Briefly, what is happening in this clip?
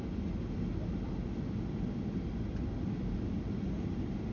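Steady low rumble of airliner cabin noise, heard from a window seat while the jet descends to land.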